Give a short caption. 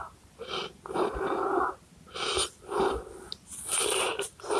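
Tabby cat purring close to the microphone.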